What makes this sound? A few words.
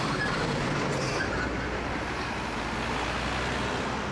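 road traffic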